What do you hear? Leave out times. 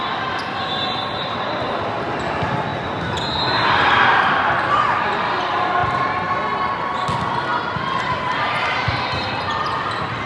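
Volleyball rally in a large, echoing hall: sharp slaps of hands and arms on the ball over a steady hubbub of many voices.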